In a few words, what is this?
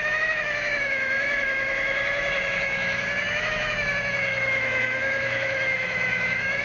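polisher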